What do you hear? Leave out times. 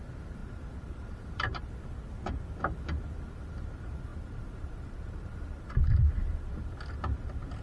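Hands working on a car with tools and parts.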